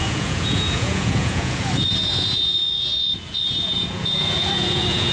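Roadside street noise: passing traffic and a murmur of voices, with a high, steady tone coming in about halfway through and holding on.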